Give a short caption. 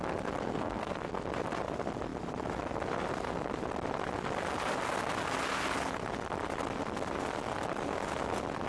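Steady rush of wind over the microphone of a motorcycle riding at road speed, with the engine and road noise blended underneath.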